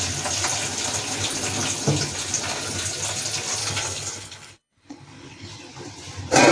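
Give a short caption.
Large covered aluminium pot of rice and chana dal boiling on a high gas flame.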